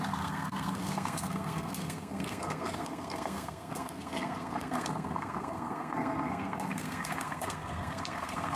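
A pot of chicken pieces and carrots boiling in water, bubbling steadily with many small pops.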